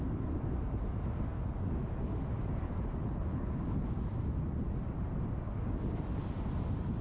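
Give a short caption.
Steady road and wind noise from a car driving at speed on an expressway, with wind buffeting the microphone. The low rush holds evenly throughout.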